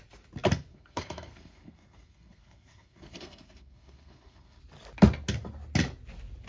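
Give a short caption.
Clothes and a canvas tote bag being handled and packed into a hard-shell suitcase, with a lint roller run over the fabric: scattered knocks and thunks with light rustling.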